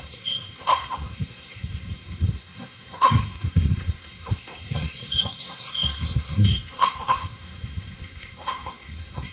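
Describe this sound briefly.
Free-range chickens clucking softly and pecking at a concrete yard, with short sharp taps scattered throughout.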